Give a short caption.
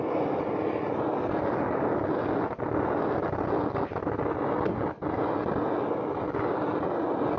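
Large gas blowtorch burning with a steady rushing flame, heating an aluminium housing for soldering.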